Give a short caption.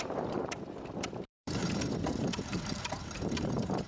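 Vintage stationary engines running, with a dense run of sharp ticks.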